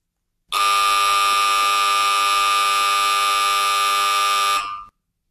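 A loud, steady, buzzer-like tone held unchanged for about four seconds. It starts abruptly just under a second in and cuts off quickly with a short fade near the end.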